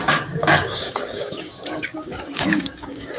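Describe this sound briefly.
People eating rice and chicken curry with their hands: chewing and wet mouth smacks, with a few sharp clicks.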